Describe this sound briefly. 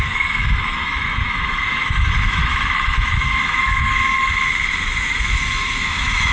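Outdoor ambience: irregular low rumbling of wind buffeting the microphone over a steady hiss carrying a faint, constant high whine.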